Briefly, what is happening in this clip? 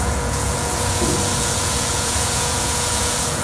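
Water pouring from an overhead rain shower head onto a tiled floor, a steady hiss.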